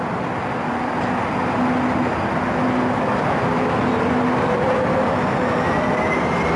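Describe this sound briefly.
San Diego Trolley SD100 light-rail train passing through a station at speed.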